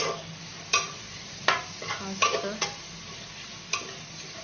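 Metal spatula stirring chopped garlic and curry leaves frying in hot oil in a metal pot: a steady sizzle, with a sharp scrape-knock of the spatula against the pot about every three-quarters of a second, some seven times in all.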